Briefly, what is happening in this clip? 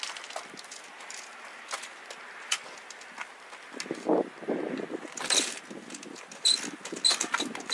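Pine screen-door frames knocking and bumping against the garage door frame as they are set in place and swung, with a few sharp knocks.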